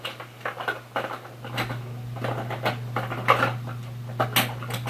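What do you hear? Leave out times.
Irregular small clicks, taps and rustles of objects being handled and rummaged through, over a steady low hum.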